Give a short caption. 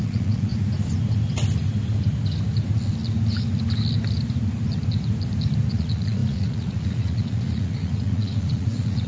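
Steady low outdoor rumble.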